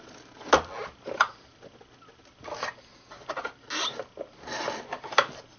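Hands working the plastic base and brush roll of a Bissell PowerGlide Pet upright vacuum: a series of clicks and knocks of plastic with a few short scraping rubs, with a sharp click about half a second in and another near the end.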